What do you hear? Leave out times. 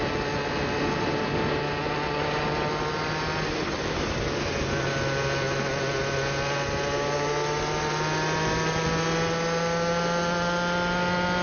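Kid kart engine at racing speed, heard from onboard, its pitch rising and falling with the throttle.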